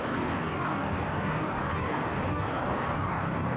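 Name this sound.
vehicle engine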